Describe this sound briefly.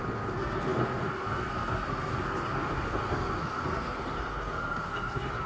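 Steady rush of wind on the rider's microphone, mixed with the motorcycle's engine and tyre noise while cruising at highway speed.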